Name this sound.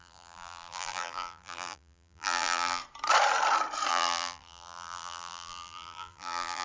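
animal roar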